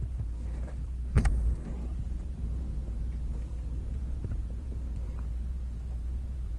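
Steady low rumble inside a glider's cockpit as it waits on a tight tow rope for takeoff, with a single sharp knock about one and a half seconds in.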